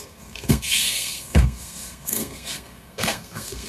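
Cardboard box being turned over and handled by hand: three dull knocks, the loudest about one and a half seconds in, with a brief scrape of cardboard between.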